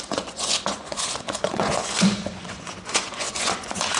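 Cardboard frozen-meal box being torn open by hand: a run of short crackling, ripping sounds, with one sharper knock about two seconds in.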